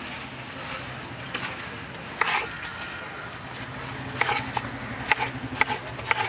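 A long knife slicing watermelon on a cutting board: a handful of sharp knocks as the blade meets the board, the first about two seconds in and several more in the second half. Under them runs a steady low engine hum.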